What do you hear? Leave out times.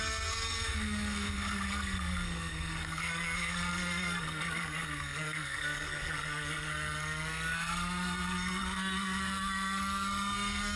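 Racing kart's engine heard from on board, with revs climbing along the straights and dropping away into the corners, several times over.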